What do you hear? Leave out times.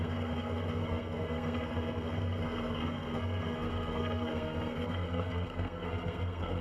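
Motorboat engine running steadily at speed, heard from on board with wind rushing past.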